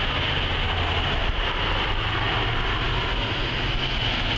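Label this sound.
traffic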